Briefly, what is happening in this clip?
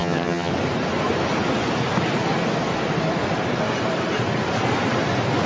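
Steady rushing roar of the Ganga river in heavy flood, fast turbulent water running high.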